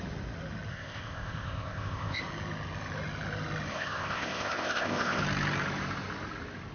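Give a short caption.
Diesel tractors towing loaded trolleys driving past one after another, their engines running with a steady low rumble that grows louder as each one comes close.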